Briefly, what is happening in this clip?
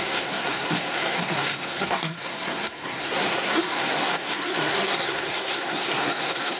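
A few knocks and rattles.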